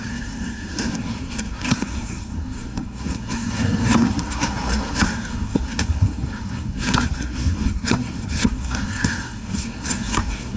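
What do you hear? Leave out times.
Flat-bladed hoof knife paring slices off a donkey's hoof sole.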